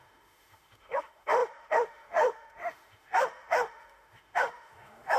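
A dog barking repeatedly: about nine short, sharp barks in uneven runs, a run of five quick barks, then a pair, then two more spaced out.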